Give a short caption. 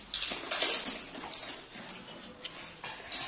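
A young child slurping pani puri water from a plastic plate held to her mouth, in several wet slurps.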